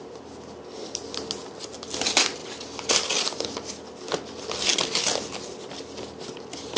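Paper rustling and crinkling in several short bursts as a mailed envelope is opened and its contents handled.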